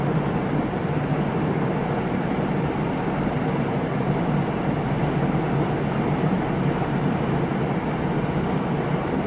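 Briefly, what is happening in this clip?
Many ceiling fans running at once: a steady whir of spinning blades and moving air.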